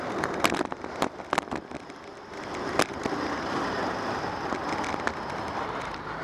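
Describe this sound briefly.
Wind and tyre noise picked up by a bicycle-mounted camera while riding.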